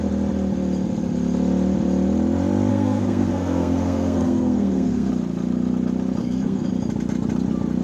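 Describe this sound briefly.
Engine of a homemade Lamborghini-replica car running as it drives, its pitch rising and falling again and again with the throttle.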